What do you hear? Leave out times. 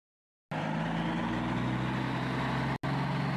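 Vehicle engine running steadily, dubbed over toy vehicles, in several stretches broken by short silent cuts.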